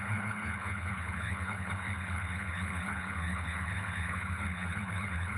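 Quadcopter's electric motors and propellers whining steadily as it climbs, heard from the onboard camera, the whine wavering quickly in pitch as the motor speeds adjust, over a low hum.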